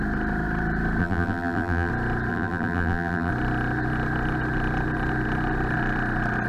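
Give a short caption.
BMW R 1250 GS Adventure's boxer-twin engine running under way on an uphill ride, over steady wind and road noise.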